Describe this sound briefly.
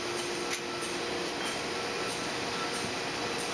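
PHP automatic paper cutter running.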